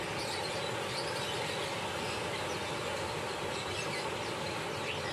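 Steady, even background din at a bird-market stall, with a faint high bird chirp or two over a constant hum.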